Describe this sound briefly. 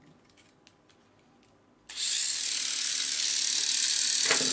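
A few faint clicks.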